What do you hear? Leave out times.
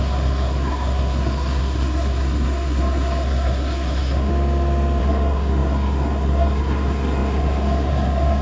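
Case backhoe's diesel engine running steadily, its note shifting a few times as the machine is worked.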